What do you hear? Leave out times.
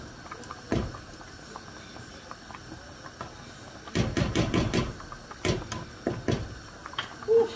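Kitchen knocking as a metal can and a utensil are tapped against a cooking pot to empty thick condensed soup.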